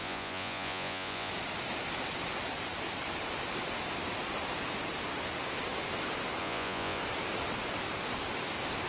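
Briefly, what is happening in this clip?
Steady rushing of a high-mountain waterfall, white water pouring down a rock gorge.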